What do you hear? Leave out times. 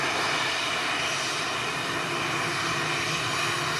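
Twin jet engines of an Airbus A320 running at taxi power close by: a steady high whine over a rushing rumble.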